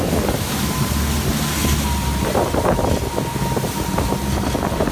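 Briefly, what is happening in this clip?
Steady rush of wind on the microphone and water noise aboard a moving boat, with passengers' voices heard faintly in the background.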